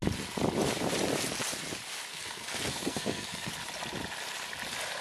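Wind buffeting the microphone in low gusts, with a steady rustle of leaves and twigs as a hand sorts through a basket of leafy fruit.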